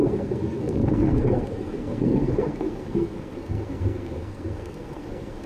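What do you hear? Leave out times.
Scuba regulator exhaust bubbles from a diver breathing out, heard underwater through a GoPro waterproof housing.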